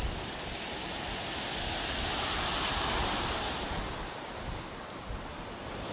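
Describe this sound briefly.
Surf breaking and washing on the beach, with wind rumbling on the microphone.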